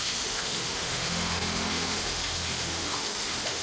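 A whole giant gourami deep-frying in a pan of hot oil: steady, dense sizzling and bubbling of the oil around the fish.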